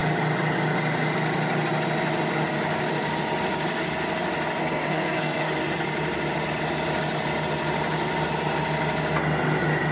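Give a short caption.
Ryobi 9-inch band saw running steadily as a board is fed through its blade.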